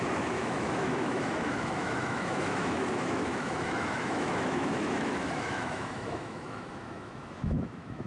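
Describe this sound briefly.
JR West rapid-service electric train passing through the station at speed without stopping.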